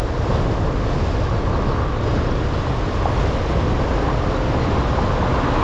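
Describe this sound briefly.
Steady low rumble of a car driving.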